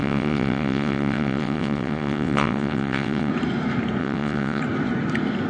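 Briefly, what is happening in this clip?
Fork and spoon scraping and clicking against a plate of noodles, with a couple of sharp clinks, over a steady background hum.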